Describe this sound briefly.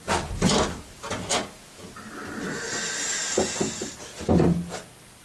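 A climber working up a steep plywood bouldering wall: irregular knocks and thuds of hands and shoes landing on the resin holds and wooden board, with hard breathing and grunts of effort.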